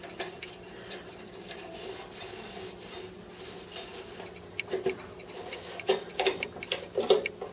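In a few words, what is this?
electric drill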